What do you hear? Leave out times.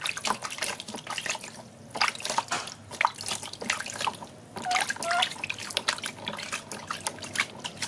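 Water splashing and dripping in a plastic tub as a hand scoops water over a baby monkey, in quick uneven splashes. A few short chirping calls are heard now and then.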